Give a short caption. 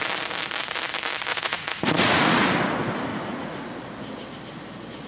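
Aerial firework shells bursting overhead.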